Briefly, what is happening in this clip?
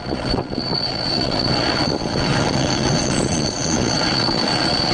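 Diesel locomotive hauling double-deck passenger coaches approaching and passing.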